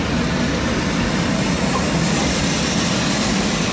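Steady outdoor rain and wind noise: an even hiss with a low rumble of wind buffeting the microphone.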